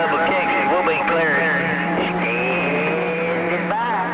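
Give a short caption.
CB radio receiving distant skip stations on channel 28: several garbled voices talking over one another through static.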